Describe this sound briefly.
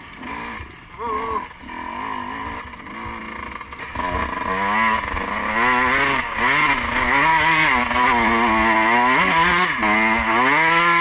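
Motocross bike engine revving up and falling back again and again while being ridden hard.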